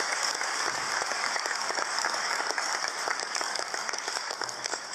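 Audience applauding with dense, steady clapping that begins to thin out near the end.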